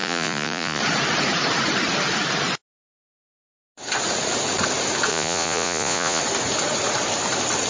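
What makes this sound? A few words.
rain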